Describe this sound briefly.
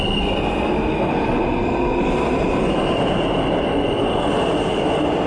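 New York City subway F train pulling out of the station and gathering speed: a rumble of wheels on rail, with steady high whining tones that step up in pitch and a lower whine climbing slowly as it accelerates.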